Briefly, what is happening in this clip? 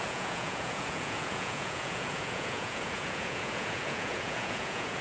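Mountain stream cascading over rocks in a steady, loud rush of water.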